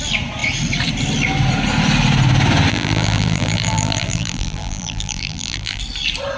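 Birds chirping in the background, with a rush of noise that swells and fades around the middle and a few faint clicks.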